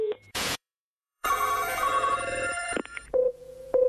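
Telephone call-progress sounds. The last busy-tone beep of a hung-up line, a click and a second of silence, then a telephone ringing for about a second and a half. A steady ringback tone starts near the end as the next call goes through.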